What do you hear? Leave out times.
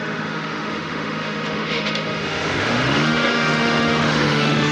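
Diesel tractor engines revving hard under load while one tractor pulls a stuck tractor free.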